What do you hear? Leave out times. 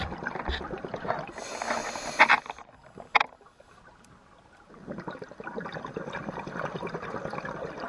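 Scuba diver breathing through a regulator underwater.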